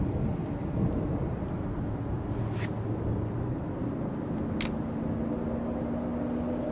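Steady low outdoor rumble, with a faint hum coming in over the last few seconds and two brief high ticks, about three and five seconds in.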